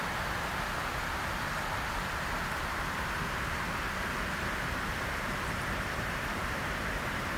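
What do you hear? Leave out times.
A steady, even rushing noise that does not change, with no speech and no distinct events.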